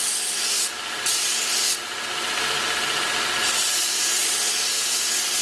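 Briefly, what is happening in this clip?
Belt grinder running, with a small metal pommel blank pressed against the abrasive belt in repeated passes, so the grinding noise surges and eases.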